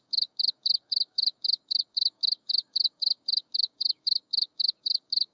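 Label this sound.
insect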